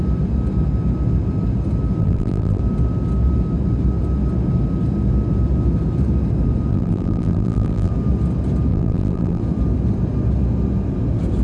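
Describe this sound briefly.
Cabin noise inside an Airbus A220-300 landing: a steady rumble of airflow and its Pratt & Whitney PW1500G geared turbofans, with a thin steady whine.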